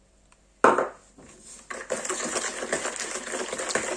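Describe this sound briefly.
A utensil beating eggs into a butter-and-sugar mixture in a plastic mixing bowl.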